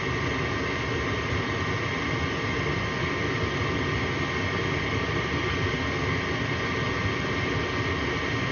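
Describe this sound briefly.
Gas furnace's draft inducer motor running steadily.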